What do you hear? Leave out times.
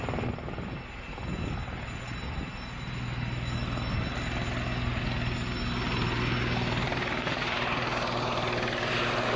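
Puma-type twin-turbine transport helicopter flying in close.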